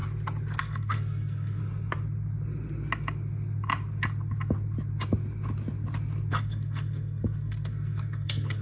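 Scattered light clicks, taps and scrapes of a battery cable being pushed and worked through an e-bike's frame tube, over a steady low hum.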